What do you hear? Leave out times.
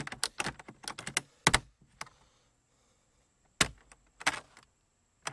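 A kayak backband ratchet buckle being worked by hand: irregular runs of plastic clicks and rattles as the strap is ratcheted and released.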